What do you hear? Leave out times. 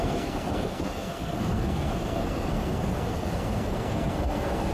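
MTR East Rail Line R-Train electric multiple unit running slowly along the platform.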